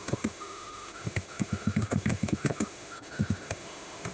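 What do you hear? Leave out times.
Typing on a computer keyboard.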